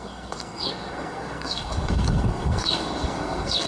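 Short, high bird chirps about once a second over faint street background, with a low rumble in the second half.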